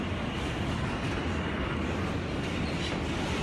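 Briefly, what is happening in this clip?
Inside an R160B New York City subway car running at speed.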